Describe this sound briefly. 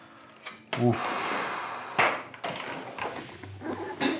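A thin clear plastic cover sheet over a board-game miniatures tray crackling and rustling in uneven spurts as it is handled and peeled off.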